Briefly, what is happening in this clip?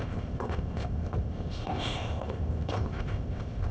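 Tennis balls struck by rackets and bouncing on the court during a doubles rally.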